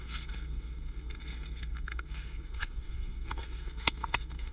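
Thin wooden 3D puzzle pieces being handled and slotted together: light clicks and taps of wood on wood, a louder scrape about three seconds in, and a sharp click about four seconds in.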